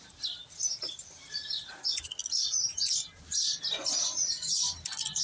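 Hand hoof-trimming shears snipping a goat's overgrown hoof: a few sharp clicks spread through, with short high chirps in between.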